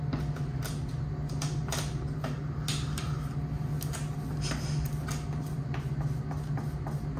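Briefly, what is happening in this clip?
Satin black vinyl wrap film being peeled back and repositioned on a plastic console trim piece: scattered crackles and ticks of the film and its adhesive, over a steady low hum.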